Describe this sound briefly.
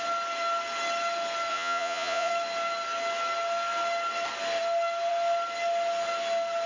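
Alfawise SV-829 700 W corded handheld vacuum cleaner, fitted as a stick with its floor head, running steadily while vacuuming a carpet: a steady motor whine over the rush of air.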